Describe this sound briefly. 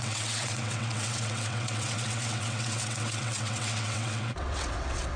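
Clear plastic wrapping crinkling and rustling as it is pulled off a leather handbag by hand, in irregular bursts of small crackles.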